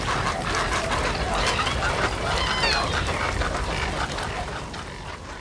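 A colony of nesting egrets and other wading birds, many calling at once, with one short high falling call about halfway in. The sound fades out near the end.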